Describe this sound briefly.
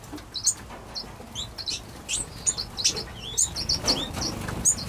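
Small finches in a mixed aviary giving short, high chirps again and again, with brief flutters of wings as birds fly between perches.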